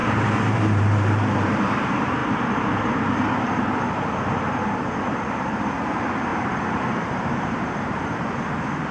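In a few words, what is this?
traffic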